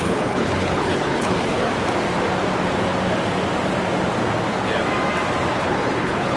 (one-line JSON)
{"title": "Lexington Ave, New York, NY, USA - Midtown Walk", "date": "2022-08-16 13:03:00", "description": "Walking around Lexington Avenue.", "latitude": "40.76", "longitude": "-73.97", "altitude": "19", "timezone": "America/New_York"}